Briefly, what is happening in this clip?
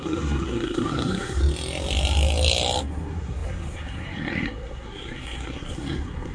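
A small motorcycle's engine runs low and steady in stopped traffic.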